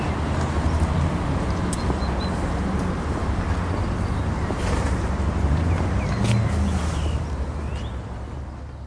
Ruppichteroth, parking site, super market
recorded june 25th, 2008, around 10 p. m.
project: "hasenbrot - a private sound diary"